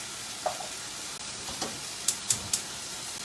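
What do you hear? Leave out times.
Spiced chickpeas sizzling steadily in a frying pan as a metal spoon stirs them.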